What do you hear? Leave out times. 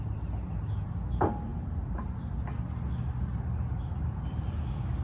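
Crickets trilling steadily, with a low steady hum underneath and scattered light clicks and knocks from hand work on the truck's front suspension.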